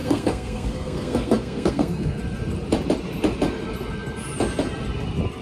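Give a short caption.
Kintetsu limited express train running past close by, its wheels clacking over rail joints in quick pairs over a steady rumble. A faint steady whine runs under the clacks.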